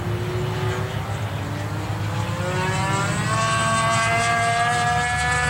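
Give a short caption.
Radio-controlled model airplane's motor and propeller droning as it flies overhead.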